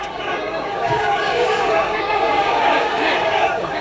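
A crowd of people talking over one another: loud, steady chatter of many voices, growing a little louder after the first second.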